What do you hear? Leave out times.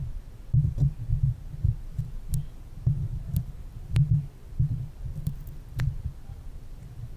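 Stickers pressed onto and peeled off a microphone, close up: a run of dull, low thumps from fingers handling the mic.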